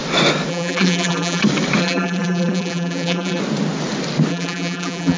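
A few scattered sharp knocks and clicks, the loudest two coming a little over half a second in and about one and a half seconds in, as fishing gear is handled and bumps against the kayak, over a faint steady hiss.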